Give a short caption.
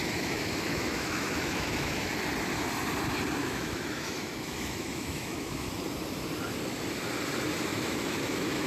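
Small waves breaking and washing up a sandy beach, a steady surf wash that swells and eases gently, with wind rumbling on the microphone.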